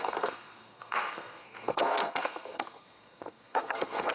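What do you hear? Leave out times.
Handling noise around a hard plastic tool case holding a cordless grease gun and its charger: scattered clicks and knocks.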